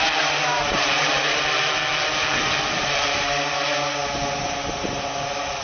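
Agricultural multirotor drone's propellers running with a steady buzzing hum, its pitch shifting slightly and dipping briefly near the end.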